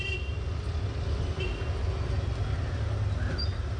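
Steady low rumble of street traffic, with a vehicle horn tooting briefly at the very start.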